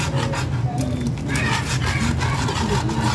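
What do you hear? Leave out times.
Wire whisk scraping and rubbing against the bottom of a metal pan in quick, continuous strokes as a milk white sauce is stirred. A steady low hum runs underneath.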